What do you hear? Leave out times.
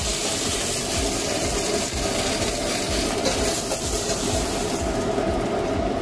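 Hot oil and chicken fat sizzling steadily in a stainless-steel pot as seared chicken pieces are lifted out.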